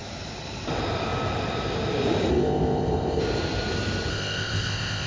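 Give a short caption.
F-35B Lightning II jet's F135 turbofan engine running at idle, a steady high whine over rushing jet noise. It is kept running during a hot-pit refuel.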